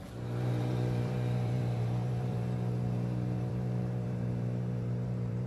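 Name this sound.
outboard motor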